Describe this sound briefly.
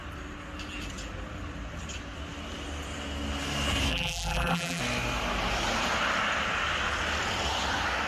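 Road traffic.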